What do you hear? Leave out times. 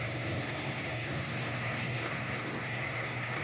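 Steady hiss of compressed air with a low hum underneath from the vibratory bowl feeder and air-fed part track of a Haeger 618Plus hardware insertion press's parts-feed system, running continuously while parts are fed.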